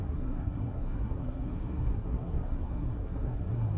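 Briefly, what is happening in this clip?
Steady road and traffic noise of a car driving through city streets: a continuous rumble of tyres and engine.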